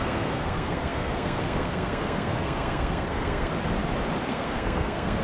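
Mountain stream flowing over rocks and a small cascade: a steady, even rush of water.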